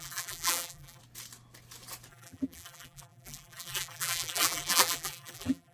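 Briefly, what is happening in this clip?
Foil trading-card pack wrappers from 2018 Bowman's Best being torn open and crinkled by hand, in irregular crackly bursts. The cards are handled between the bursts, over a faint steady low hum.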